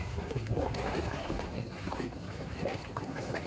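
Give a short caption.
Small waves lapping against a muddy lake shore, with many irregular little splashes and ticks.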